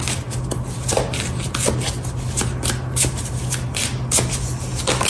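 A deck of tarot cards being shuffled by hand, with quiet, irregular card flicks about three times a second.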